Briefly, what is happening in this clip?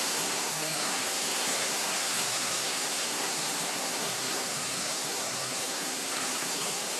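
Steady rush of pumped water pouring over an artificial surf machine's standing wave.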